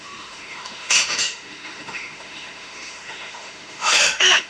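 Metal kitchenware clinking and scraping against a cooking pot: a short clatter about half a second in, then two more bursts near the end.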